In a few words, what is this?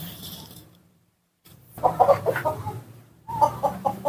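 animal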